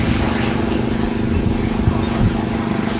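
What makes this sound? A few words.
model airplane engine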